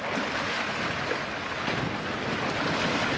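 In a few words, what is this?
waves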